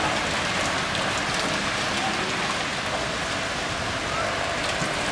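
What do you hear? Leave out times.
Heavy rain pouring down onto a road and pavement: a dense, steady hiss that holds even throughout.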